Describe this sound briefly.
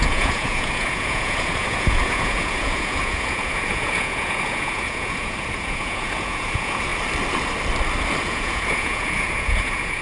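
Whitewater rapids of a rocky creek rushing steadily, heard close from the water's surface.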